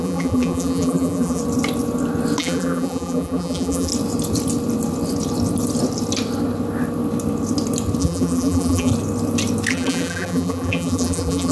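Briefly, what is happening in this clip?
Water dripping from soaked sponges in a sink over a faint steady hum.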